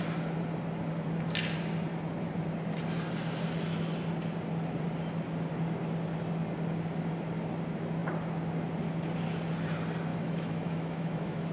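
Steady low machine hum with a constant noisy rush, and one sharp click about a second in.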